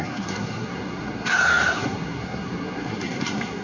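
Rosé wine trickling and dripping into a wine glass as a pour from the bottle finishes. About one and a half seconds in there is a brief, louder sound with a steady pitch that drops off after half a second.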